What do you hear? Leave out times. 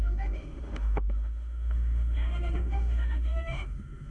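Motorboat under way on open sea.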